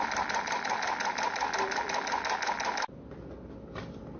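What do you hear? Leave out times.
Motorised miniature Kubota diesel engine model running, a fast, even mechanical clatter like a tiny single-cylinder diesel.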